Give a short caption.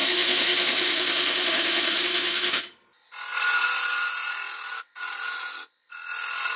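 Turning tool cutting a large oak blank spinning on a wood lathe: a steady scraping hiss of the tool shearing the wood, broken by several brief gaps.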